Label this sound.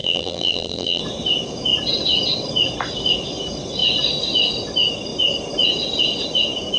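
insects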